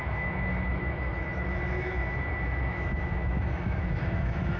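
Jet airliner engines running: a low rumble with a steady high tone over it.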